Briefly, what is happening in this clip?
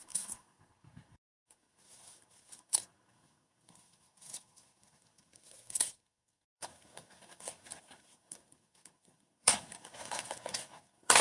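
A run of sharp knocks and cracks with rustling and handling noise between them, in short stretches cut apart by brief silences. The loudest cracks fit kindling being split on a wooden chopping block.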